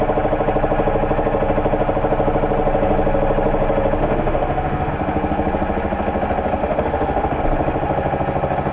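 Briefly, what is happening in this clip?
Small benchtop milling machine running a 50 mm indexable face mill with carbide APMT1604 inserts, taking a light 20-thou facing cut across an aluminium block. The motor and spindle give a steady hum with a fast, even pulsing as the inserts strike, and the cut runs smoothly and cleanly.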